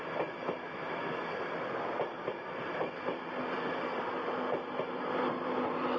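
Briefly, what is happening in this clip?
Mk4 passenger coaches rolling past as the train pulls away, their wheels clacking over rail joints in irregular pairs of knocks.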